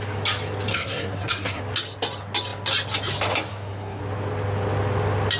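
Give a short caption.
Metal wok ladles and utensils scraping and clanking against steel woks in many quick strikes, with food sizzling, over a steady low hum.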